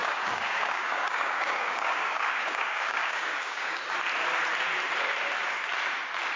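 Spectators clapping after a point in a table tennis match. The applause starts suddenly, holds steady for several seconds and tapers off near the end.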